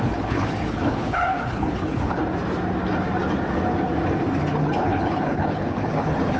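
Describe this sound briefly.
Tram running on its rails: a steady wheel-and-motor noise.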